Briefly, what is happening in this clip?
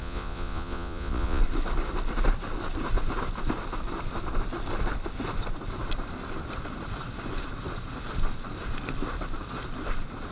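Wind buffeting the microphone of a camera mounted on a towed kneeboard, mixed with water rushing and spraying under the board as it skims across a boat's wake at speed. The noise is steady, with a heavy low rumble, and surges and dips irregularly as the board rides the chop.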